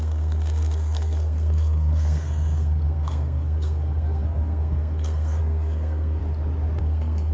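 Crunching and chewing of a breaded cheese corn dog bitten close to the microphone, a few crisp crackles scattered through, over a steady low hum.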